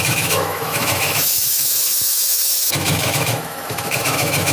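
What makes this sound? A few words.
grater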